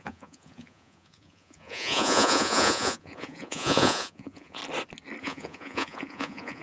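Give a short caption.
Close-miked eating sounds of jjajang ramyeon noodles with green onion kimchi: several loud slurps.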